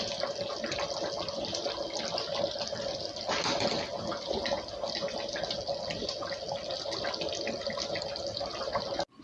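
Soup being ladled from a metal pot into a bowl: a steady watery hiss with scattered clinks, one louder clink about three and a half seconds in, under a faint steady hum. The sound cuts off abruptly near the end.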